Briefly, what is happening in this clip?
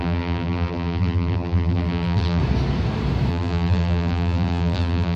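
Mercedes-Benz OM447hLA inline-six turbo diesel of an O405NH bus running under way, heard from inside the bus with road noise.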